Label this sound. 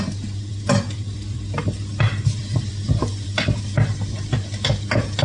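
stirring spoon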